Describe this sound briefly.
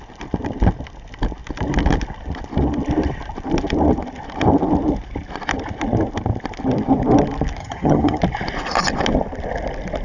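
Water movement heard underwater by an action camera's microphone inside its sealed body: a muffled low rumble and gurgle, broken by irregular clicks and knocks.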